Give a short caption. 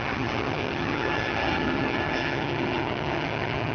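Jet engines of a Boeing 737-800 (CFM56-7B turbofans) at takeoff power.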